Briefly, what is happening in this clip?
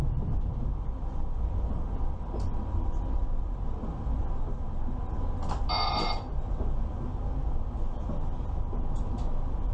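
Steady low running rumble of an Alstom Citadis Dualis tram-train heard inside the driver's cab, with a faint steady whine.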